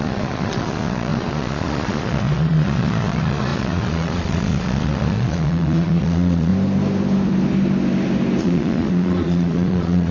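Street traffic noise with a vehicle's engine running close by, its low hum wavering slightly up and down in pitch and growing stronger a few seconds in.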